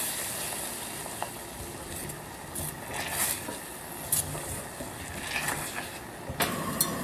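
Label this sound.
caramel cooking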